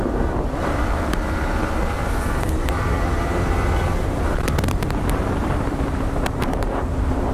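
Yamaha motorcycle's engine running steadily at road speed, under heavy wind buffeting on the rider's camera microphone, with a few sharp clicks.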